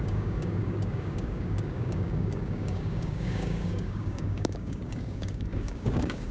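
A car's engine and tyres running steadily while driving along a road, with a couple of sharp knocks about four and a half and six seconds in.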